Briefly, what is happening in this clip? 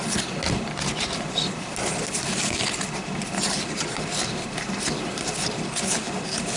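Cardboard trading cards being flipped through one at a time, card edges sliding and faintly clicking against each other.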